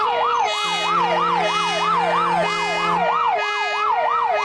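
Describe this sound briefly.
A convoy of fire engines passing with sirens going.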